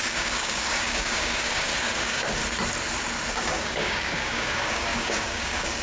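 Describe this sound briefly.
Carrot sticks and broccoli florets sizzling in a hot wok, stirred with a wooden spatula, with a few light taps of the spatula against the pan.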